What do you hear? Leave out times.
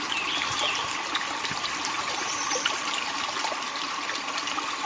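Small woodland creek running shallow over rocks, a steady trickling babble of water. Short, high-pitched bird trills come through a few times.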